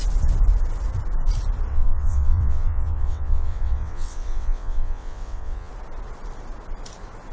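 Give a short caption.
Spade digging into mulched garden soil: scattered sharp scrapes and clicks as the blade cuts in and lifts earth.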